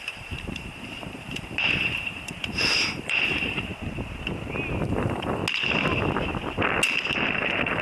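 Shotgun shots on a clay range, two sharp reports about a second and a half apart near the end and a fainter one earlier, over a low rumble of wind on the microphone.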